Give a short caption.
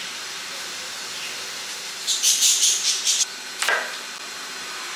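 Knife peeling the skin off a round fruit.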